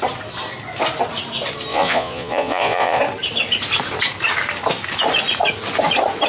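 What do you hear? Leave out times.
Domestic chickens clucking.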